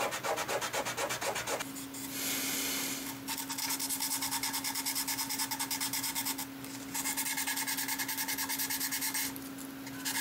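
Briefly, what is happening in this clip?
Hand sanding of plastic model-kit parts: a sanding pad rubbed quickly back and forth over glued seams, smoothing them for priming.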